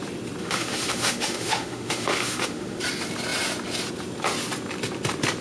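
Sheet of paper being rolled and squeezed into a tube by hand, rustling and crinkling in short irregular bursts, with two sharper clicks partway through, over a steady low room hum.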